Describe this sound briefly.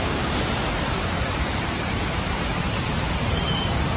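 Steady rush of water pouring through a working water wheel and its feed channel, an even, unbroken noise.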